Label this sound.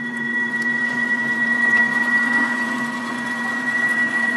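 CNC spindle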